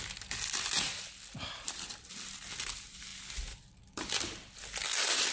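Plastic bubble wrap crinkling and rustling as it is handled and pulled off a wrapped box, with a short pause about three and a half seconds in and a louder stretch of crinkling near the end.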